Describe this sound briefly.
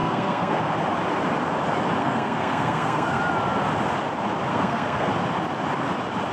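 Airbus A320-216's CFM56-5B turbofan engines running at taxi power: a steady jet engine noise.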